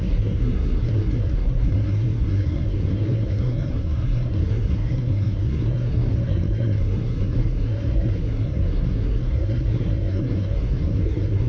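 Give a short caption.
Cabin noise of a Boeing 777-300ER on final approach, heard from a window seat beside the wing: a steady low rumble of airflow and its GE90-115B engines at approach power, with a steady droning hum above it.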